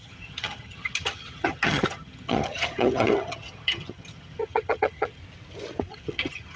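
Chickens clucking softly, with a quick run of short clucks about four and a half seconds in, and a few sharp taps in between.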